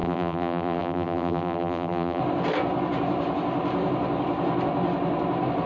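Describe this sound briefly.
A steady mechanical hum runs throughout.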